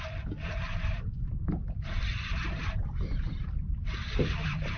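Water lapping and splashing against a boat's hull in rushes about every two seconds, over a steady low rumble of wind and sea.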